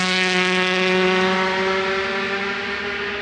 Brands Hatch GP Circuit, West Kingsdown, Longfield, UK - british superbikes 2007 ... 125 practice ...
british superbikes ... 125 practice ... one point stereo mic to minidisk ... time approx ...
April 2007